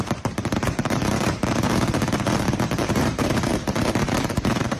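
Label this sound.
fireworks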